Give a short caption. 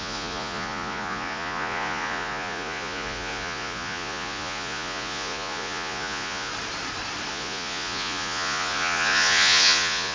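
Steam locomotive working hard as it pulls away.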